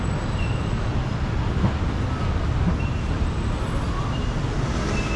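Steady city street traffic noise, a continuous rumble of passing vehicles with a few faint short high squeaks.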